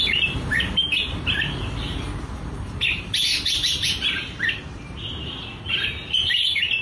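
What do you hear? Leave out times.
Red-whiskered bulbul singing: bursts of short, clear warbled phrases, one after another with brief gaps.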